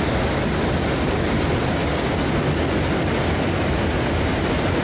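River rapids rushing and cascading through narrow rock chutes, a steady roar of whitewater.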